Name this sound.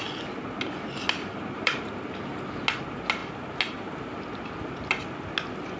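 cutlery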